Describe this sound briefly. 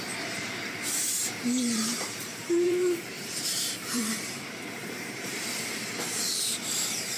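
Steady machinery-like background noise with a faint, constant whine.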